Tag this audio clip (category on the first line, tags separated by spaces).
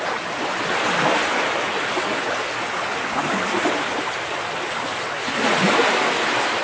Soundscapes > Nature
Beach Waves Ocean Sea